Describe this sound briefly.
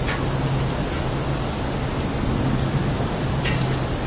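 Forest ambience: a steady, high-pitched chorus of insects such as crickets trilling without a break, over a low, even hum, with a few faint short ticks or chirps here and there.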